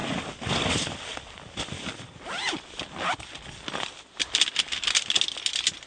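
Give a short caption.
Nylon sleeping-bag and stuff-sack fabric rustling and crinkling in irregular bursts as it is handled and stuffed, with occasional light clinks of metal tent poles.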